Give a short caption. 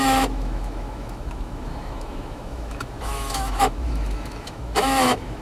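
Lexus 6-disc in-dash CD changer mechanism whirring in repeated bursts with a steady-pitched motor whine.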